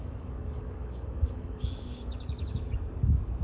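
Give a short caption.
Small birds chirping in the background.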